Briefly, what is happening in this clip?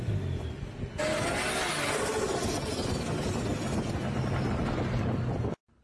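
BMW M2's turbocharged straight-six running hard.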